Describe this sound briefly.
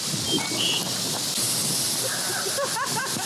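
Steady hissing outdoor background noise.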